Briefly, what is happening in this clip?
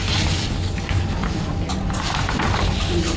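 Room sound of a large debating chamber as people move about in it: scattered clicks, knocks and shuffling over a faint background noise.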